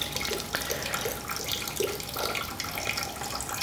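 Steady hiss of running water in a small tiled bathroom.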